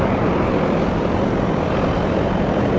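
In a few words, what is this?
engine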